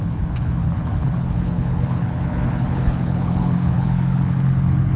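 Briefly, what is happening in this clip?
Road traffic on a beachfront street: cars passing over a steady low rumble.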